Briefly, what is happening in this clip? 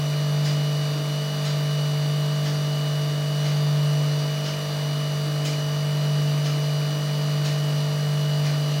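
A faint, steady low hum with thin, higher steady tones above it, and a few faint ticks scattered irregularly through it.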